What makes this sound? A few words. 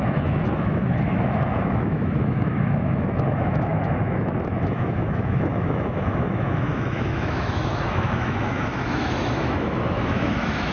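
jet engine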